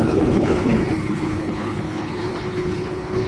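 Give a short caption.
Airbus A330-303 airliner's General Electric CF6 jet engines running at a steady whine as the aircraft moves slowly at the runway end.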